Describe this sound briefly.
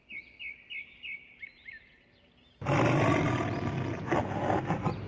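A run of wild animal and bird calls, one after another.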